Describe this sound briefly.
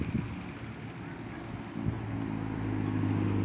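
Road traffic passing.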